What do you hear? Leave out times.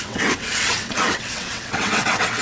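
Graphite of a Bostitch Premium #2/HB wood pencil scratching across paper in cursive handwriting: many short, quick strokes with a few brief breaks between words.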